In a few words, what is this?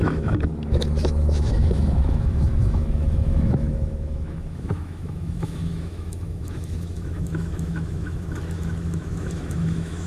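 boat engine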